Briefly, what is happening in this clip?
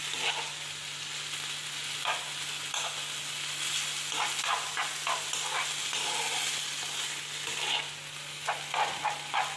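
Minced meat (kefta) sizzling as it browns in a nonstick frying pan, with a metal spoon scraping and tapping against the pan as it stirs.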